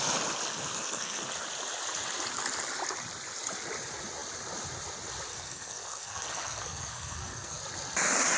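Small sea waves washing and lapping on a sandy, pebbly shore. Near the end the surf turns suddenly louder and stays up.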